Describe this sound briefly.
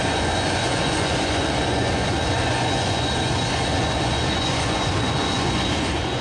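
The three General Electric CF6 turbofans of a McDonnell Douglas KC-10 Extender running at taxi power as it rolls by.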